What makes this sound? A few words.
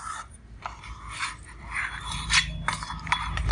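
pencil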